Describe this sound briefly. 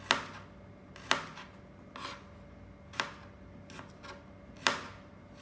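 Kitchen knife slicing garlic cloves on a plastic cutting board.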